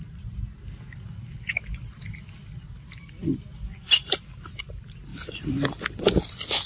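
Macaque biting and chewing a mango: quiet chewing, one sharp click about three and a half seconds in, and a scatter of smaller clicks and crackles near the end.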